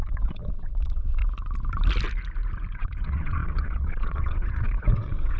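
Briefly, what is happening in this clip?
Underwater sound picked up by a GoPro Hero4 in its waterproof housing: a steady low rumble of water moving against the case.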